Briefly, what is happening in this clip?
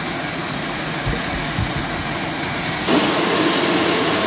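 Vegetables and garlic sizzling in oil in a hot pan, a steady hiss with a few light clicks and knocks.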